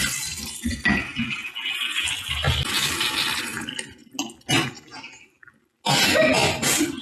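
Wooden spoon stirring a thick sambal in a ceramic casserole dish, knocking sharply against the dish twice, then water poured in from a bowl. A loud cluster of clinks and knocks follows near the end.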